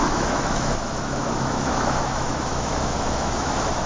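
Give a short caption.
Wind rushing steadily through the trees.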